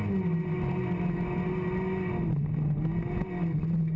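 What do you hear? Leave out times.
A 1990 Mazda Miata's 1.6-litre four-cylinder engine, heard from inside the cabin under hard driving. It is loud, and its revs climb and drop back again and again.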